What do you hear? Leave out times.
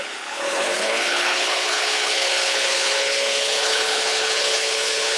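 A line trimmer cutting grass along a footpath edge, revving up and dropping back to a quiet idle several times.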